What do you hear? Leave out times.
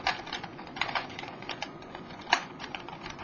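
Skewb puzzle being turned fast by hand in bursts of plastic clicking during a speedsolve.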